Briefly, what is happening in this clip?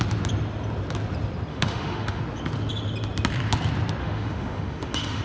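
Volleyballs being spiked and bouncing off an indoor court floor during warm-up.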